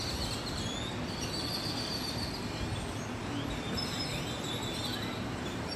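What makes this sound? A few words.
bird flock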